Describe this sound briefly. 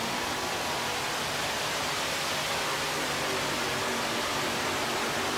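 Supercharged, alcohol-burning mini modified pulling tractor engine at full throttle, straining against the weight-transfer sled.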